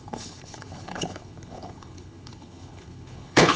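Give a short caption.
Hands sliding the lid off a trading-card box and handling it: soft scraping and rustling of the box.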